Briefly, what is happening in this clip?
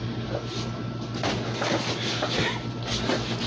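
Boxing gloves thudding and slapping irregularly as punches land and are blocked in sparring, with shuffling feet.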